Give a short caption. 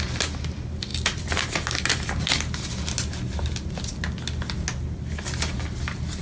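Tegaderm transparent film dressing and its paper backing handled and peeled apart by gloved hands.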